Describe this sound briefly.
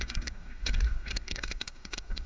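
Mountain bike heard from onboard, clattering and rattling over a rock garden.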